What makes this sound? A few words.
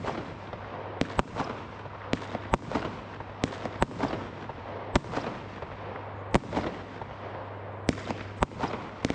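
firework battery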